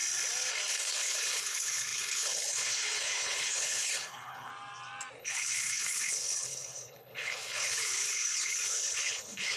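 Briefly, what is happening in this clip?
Electric motors of a radio-controlled model excavator whining as it moves its arm and swings.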